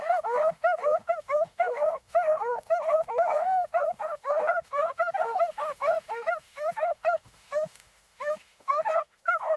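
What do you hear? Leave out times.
Several beagles baying on a scent trail, in quick, overlapping yelps that run almost without break.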